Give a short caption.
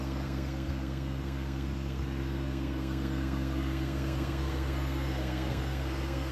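John Deere X740 riding lawn mower's engine running steadily as the mower is driven.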